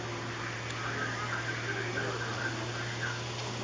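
Steady low background hum with faint, indistinct ambient sounds. No kitten meows stand out.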